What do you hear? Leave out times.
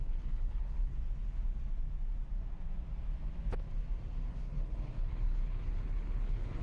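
Cabin sound of a BMW driven hard on a race track: the engine running under load over heavy road and wind noise, dominated by a low rumble.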